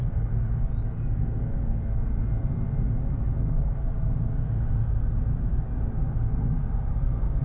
Behoes Ln, Reading, UK - Behoes Lane Meditation
Meditation on Behoes Lane in Woodcote looking out over the Thames and Moulsford with Didcot power station in the distance. The shifting drone of a lawn mower is prominent throughout most of the recording punctuated in the foreground with birds and the scurrying of two rats that were intrigued by my presence. Recorded on a Sound Devices 788T with a pair of Sennheiser 8020s either side of a Jecklin Disk.
15 August 2017, 20:26